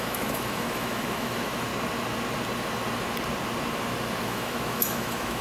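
Steady ventilation hum of a room, with a few faint clicks and one slightly louder click about five seconds in.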